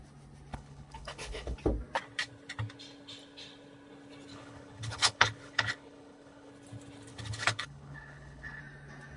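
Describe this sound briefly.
A kitchen knife sawing through the crusts of a stack of white sandwich bread slices on a plastic cutting board, in three short bouts of scratchy strokes. A faint steady low hum runs underneath.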